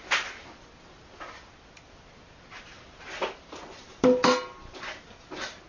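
Light scrapes and taps of a spatula against a stainless steel pot as soap batter is poured out, then a sharp metallic clank about four seconds in that rings briefly.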